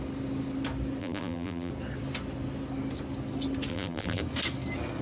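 Metal parts on the inside of a vending machine door clicking and tapping as they are handled and worked loose, with a quick cluster of sharper clicks a little past three and a half seconds in, over a steady low hum.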